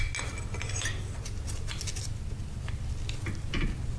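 Light, irregular clicks and scrapes of new sintered brake pads being slid and seated into a motorcycle's rear brake caliper by gloved hands.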